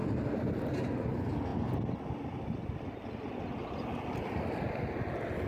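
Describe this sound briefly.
Loud, steady roar of a passing motor vehicle, its tone slowly sweeping up and down.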